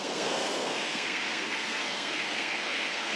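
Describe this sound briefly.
Taiwan High Speed Rail 700T bullet train passing at speed.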